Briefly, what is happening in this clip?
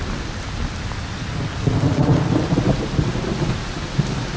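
Heavy thunderstorm: steady heavy rain with repeated thunder.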